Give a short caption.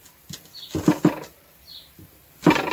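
Sharp knocks of a leatherworker's stitch gauge being pressed down onto leather lying on a wooden board, marking the spacing for stitching holes.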